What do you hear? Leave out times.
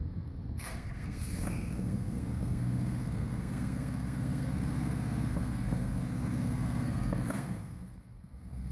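1963 Chevy Impala V8 running through new headers and MagnaFlow mufflers.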